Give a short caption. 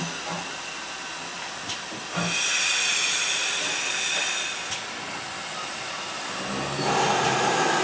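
GWR Modified Hall 4-6-0 steam locomotive standing with steam up, hissing steadily. The hiss changes abruptly in strength and pitch several times.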